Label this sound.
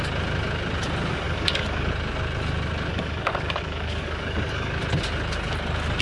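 boat engine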